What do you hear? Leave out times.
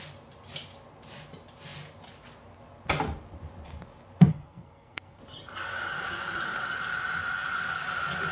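Rinsing a plastic calf-feeding bottle at a utility sink: a few faint squirts from a trigger spray bottle of dilute bleach and a couple of knocks.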